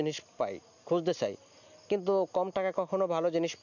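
A man talking in Bengali, with a steady faint high-pitched whine underneath throughout.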